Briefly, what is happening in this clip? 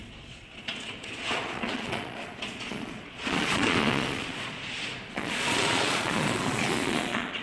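Cardboard toy box with a plastic window being handled and opened: rubbing, scraping and sliding of cardboard and plastic.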